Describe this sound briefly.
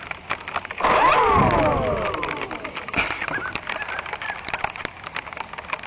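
Handling noise on a small camera fixed to a radio-control Cessna 185 model: scattered clicks, knocks and rubbing as the overturned model is righted and moved across the grass.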